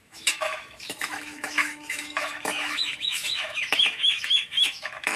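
A bird chirping repeatedly in quick succession, with clinks and scrapes of a spatula against the kadai as fried lentil dumplings are lifted out of the oil.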